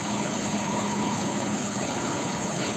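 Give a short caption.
Steady hum and rush of an MTR M-Train's interior while it stands at the platform.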